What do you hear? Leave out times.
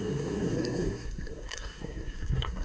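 Muffled water noise heard through an underwater action camera's housing, gurgling and sloshing, with many sharp clicks and knocks from the speargun and handling.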